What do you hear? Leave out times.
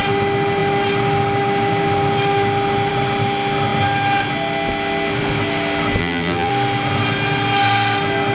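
CNC router spindle running at speed, its steady whine of several held tones over a rough cutting noise as the bit engraves letters into a fibreboard sheet.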